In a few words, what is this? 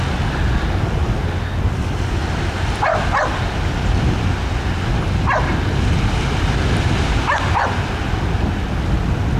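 dog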